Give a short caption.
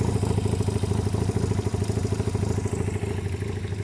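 1974 Honda CB200's parallel-twin engine running just after starting, choked on only one of its two carburettors.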